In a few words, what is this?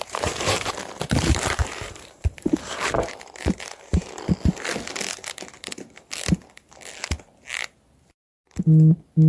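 rustling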